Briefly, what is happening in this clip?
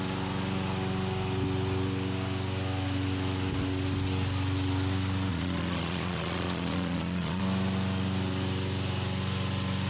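Toro walk-behind lawn mower's small engine running steadily while cutting grass.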